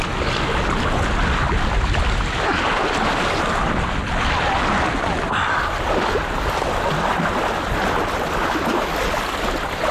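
Wind buffeting the microphone over choppy harbour water lapping against shoreline rocks, with brief louder surges about two and a half and five and a half seconds in.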